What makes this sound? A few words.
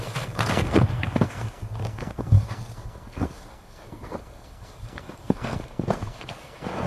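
footsteps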